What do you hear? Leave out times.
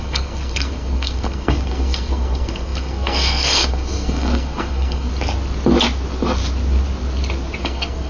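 Close-miked mukbang eating sounds: biting into and chewing a sauced fried chicken drumstick and fried rice, with many short wet clicks and smacks. A steady low hum runs underneath.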